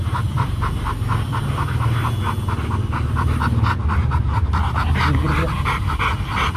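Rottweiler panting hard and fast, about four breaths a second, during mating.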